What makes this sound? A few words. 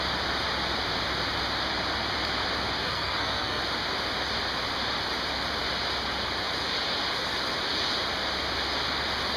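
rain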